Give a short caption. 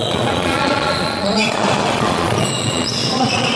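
Badminton rally in a large indoor hall: sharp, irregular smacks of rackets striking the shuttlecock. Onlookers talk and call out throughout.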